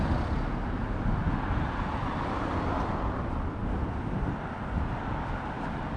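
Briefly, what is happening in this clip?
Road traffic: a steady hum of cars.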